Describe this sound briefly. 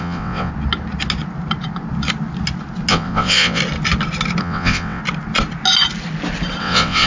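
Snap ring being worked into its groove inside a steel transmission clutch drum with a pick: a run of small, irregular metallic clicks and light scrapes.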